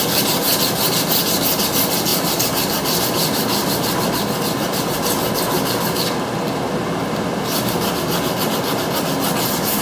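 Sandpaper rubbed by hand over a steel trailer wheel rim in quick, even back-and-forth strokes, scratching off rust stains and old paint before repainting. The strokes stop for about a second and a half a little past halfway, then resume.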